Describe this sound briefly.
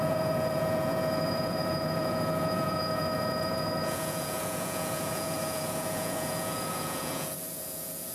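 Helicopter cabin noise in flight: a steady, loud rush of engine and rotor with a constant high whine of several tones.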